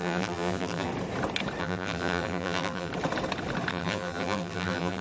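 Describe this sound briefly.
Peugeot car driving slowly over a rough, puddled dirt road, heard from inside the cabin: a steady engine and road noise with frequent irregular clicks and knocks from the car jolting over the potholes.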